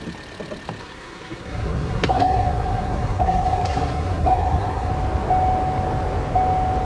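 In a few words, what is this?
car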